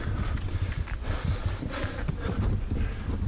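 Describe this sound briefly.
A climber breathing hard while scrambling up steep rock, with repeated short scrapes and clicks of boots and gloved hands on rock and loose stones, over a low rumble on the microphone.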